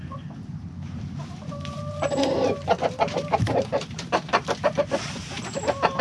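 A flock of chickens clucking close by. The clucking gets louder and busier about two seconds in, with short pitched calls then and again near the end, over a steady low rumble.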